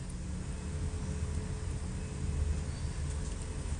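A steady low rumble of background noise with a faint steady hum above it.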